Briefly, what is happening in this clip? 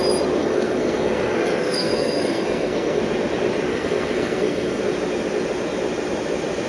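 Large-scale garden railroad freight cars rolling along outdoor track, a steady rolling noise with wheel squealing and squeaking, typical of dry axles on cars that need oil.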